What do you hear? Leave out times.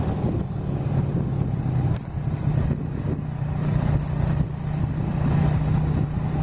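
Motorcycle engine running at a steady pitch while riding along a dirt track.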